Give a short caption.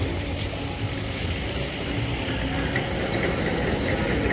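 Diesel engines of the jeeps and the excavator running steadily: a dense low drone with a steady hum.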